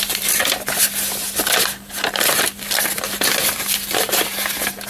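Coffee-dyed paper rustling and crinkling as it is handled, unfolded and refolded from an envelope, in short irregular bursts with a louder crinkle about one and a half seconds in.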